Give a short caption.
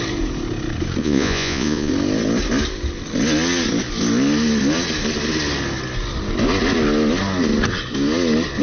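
Yamaha YZ250 two-stroke dirt bike engine, heard from the bike itself, revving up and down continuously as the throttle is worked over rough ground.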